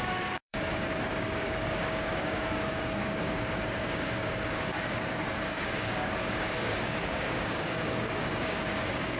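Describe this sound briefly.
Steady mechanical hum of an automated bakery line's conveyors and loading station.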